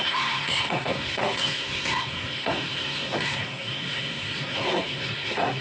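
A metal spatula stirs strips of pointed gourd (parwal) in a pan of hot oil, tossing them to coat them with turmeric. The oil sizzles steadily under irregular scrapes and clinks of the spatula against the pan, which come more often in the first half.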